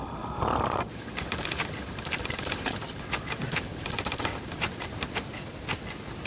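A leopard licking and grooming another leopard: faint, quick clicks and smacks of the tongue in irregular runs, with one louder brief sound about a second in.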